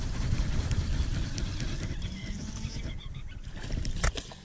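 Wind buffeting a camera microphone on an open boat: a loud, low, rushing rumble. About four seconds in there is a single sharp knock, and the rumble then eases.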